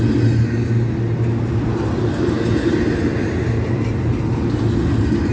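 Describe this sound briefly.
Double-stack intermodal freight train's container-laden well cars rolling past close by: a steady, loud rumble of steel wheels on the rails.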